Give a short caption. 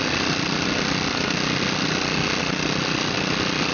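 Honda GC160 single-cylinder overhead-cam engine on a rototiller, starting on the first pull and running steadily at full throttle.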